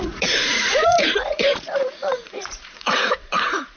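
A child coughing several times in short, harsh bursts, the loudest two close together near the end.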